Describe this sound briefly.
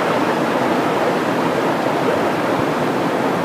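Shallow creek water rushing over rock ledges in small riffles: a steady, even rush of water.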